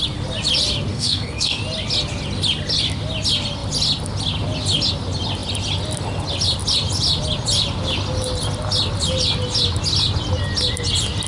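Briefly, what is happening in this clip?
Small birds chirping continuously, many short high chirps overlapping in a dense, busy chatter.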